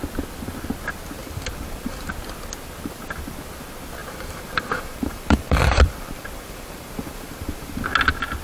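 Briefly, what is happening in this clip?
Climbing rope and metal climbing hardware being handled: a few sharp knocks spread out, two of them close together, with short spells of scraping and rustling between.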